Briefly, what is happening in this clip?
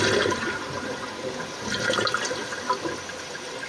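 Scuba diver breathing through a regulator, heard underwater.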